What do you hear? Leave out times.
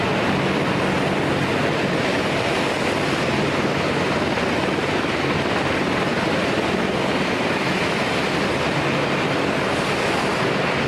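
Several AH-64 Apache attack helicopters running on the ground with rotors turning: a loud, steady mix of turboshaft engine noise and rotor noise, with a low steady hum underneath.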